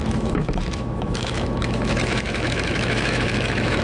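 A small motor whirring steadily with a low hum and fast fine ticking, starting about a second in.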